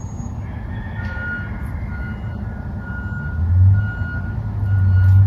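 A vehicle's reversing alarm beeping about once a second, starting about a second in, over a low rumble that swells twice in the second half.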